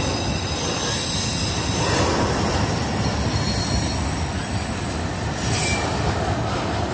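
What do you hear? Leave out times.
CSX autorack freight cars rolling past close by.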